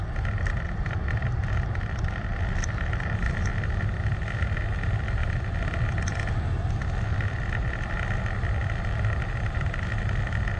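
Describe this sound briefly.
Steady wind rush and road noise on a moving GoPro's microphone during a ride, with a few light clicks scattered through it.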